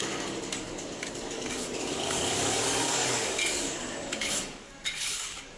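Metal perforated skimmer stirring and scraping cooked rice in a cast-iron kazan, then knocking and clinking against the pot several times in the last couple of seconds, one knock louder than the rest near the end.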